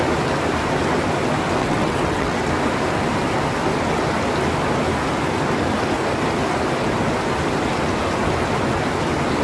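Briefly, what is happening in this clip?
Heavy rain falling steadily on leafy trees and plants: a dense, even hiss that keeps the same level throughout.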